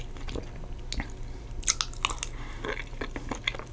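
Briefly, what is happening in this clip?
Close-miked chewing and wet mouth sounds of eating soft chocolate cake with whipped cream and caramel sauce, with sharp little clicks of the fork against the plate now and then.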